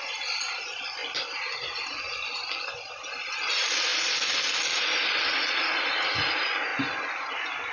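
Shredded cabbage, carrot and green beans sizzling in a hot wok with soy sauce just added. The sizzle swells louder about halfway through, and there are a few light knocks.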